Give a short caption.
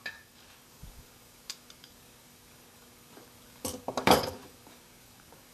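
Metal parts and tools knocking and clinking as they are handled.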